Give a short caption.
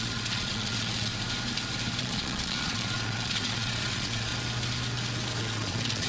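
Kubota B2650 compact tractor's three-cylinder diesel engine running steadily at a constant speed, with no change in pitch.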